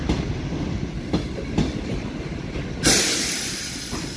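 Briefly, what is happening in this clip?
Passenger coaches of a departing long-distance train rolling slowly past along the platform: a steady low rumble, with wheels clicking over the rail joints.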